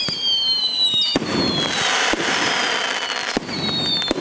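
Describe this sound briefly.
Aerial fireworks going off in quick succession: many overlapping whistles falling in pitch, with frequent sharp bangs and crackling bursts.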